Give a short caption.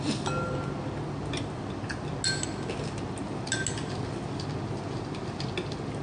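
A metal spoon clinking against a ceramic plate and a small sauce bowl.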